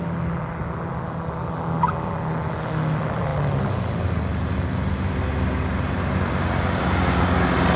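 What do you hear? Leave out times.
Aventura seaplane's Viking 130 engine and pusher propeller running as the aircraft comes in over the runway and rolls past.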